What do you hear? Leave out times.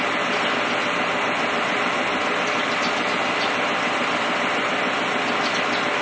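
Choshi Electric Railway set 2001 electric train standing still at the platform, its onboard equipment giving a steady hum and hiss, with a few faint clicks.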